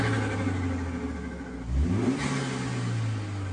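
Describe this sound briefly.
Stock catback exhaust of a MINI F56 John Cooper Works LCI2, a 2.0-litre turbo four-cylinder.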